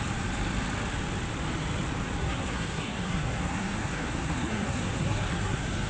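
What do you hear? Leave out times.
Motorcycle engine running at low speed in slow, stop-and-go traffic, under a steady wash of surrounding traffic and road noise.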